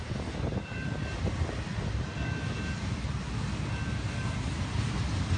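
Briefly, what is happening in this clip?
Double-stack intermodal freight train rolling past at close range: a steady rumble of steel wheels on the rail with clickety-clack over the joints. The level-crossing bell rings over and over.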